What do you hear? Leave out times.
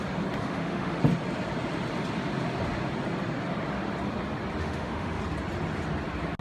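Airport people-mover tram pulling into the platform.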